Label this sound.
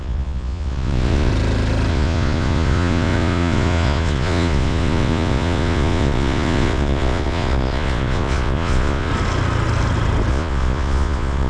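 motorcycle engine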